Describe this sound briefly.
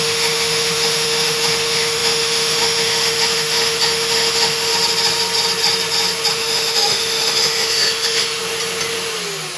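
Scheppach portable band saw starting up and cutting through a thin aluminium profile.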